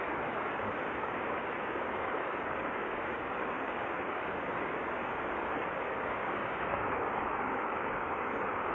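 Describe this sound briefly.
Mountain stream flowing, a steady rush of water.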